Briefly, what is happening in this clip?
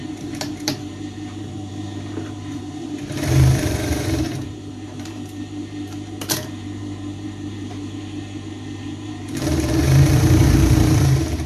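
Sewing machine stitching a seam in short runs.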